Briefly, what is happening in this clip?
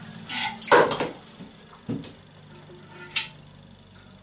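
Knocks, clunks and scraping as a ceramic toilet cistern is worked loose and lifted.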